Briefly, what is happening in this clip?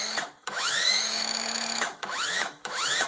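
Milwaukee M18 cordless circular saw running free, triggered again and again in short bursts.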